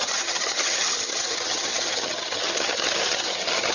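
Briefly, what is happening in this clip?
Plastic sweet wrappers crinkling in short irregular crackles.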